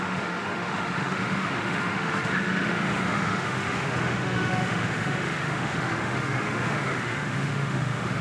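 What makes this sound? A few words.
cat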